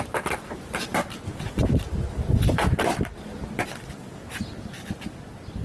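A skateboard clacking on asphalt during an ollie. A few light knocks as the board is set down come first, then a heavier thud, and the loudest sharp clacks about two and a half seconds in as the tail snaps and the wheels land. One more knock follows about a second later.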